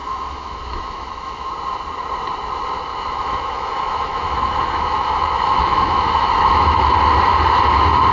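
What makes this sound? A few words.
longboard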